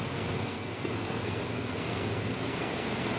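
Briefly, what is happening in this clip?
GE diesel-electric locomotive of the GEA class running with a loud, steady low engine drone, with scattered sharp clicks over it.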